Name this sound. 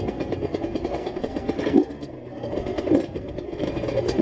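motorcycle engine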